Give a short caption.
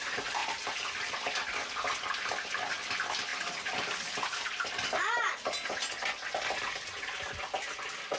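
Lamb frying in hot oil in a plov kazan: a dense, steady sizzle with fine crackling spatter.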